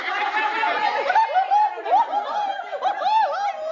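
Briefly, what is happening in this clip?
A group of women laughing and talking over one another, several voices at once with no pause.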